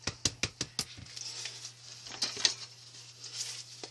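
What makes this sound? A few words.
stick blender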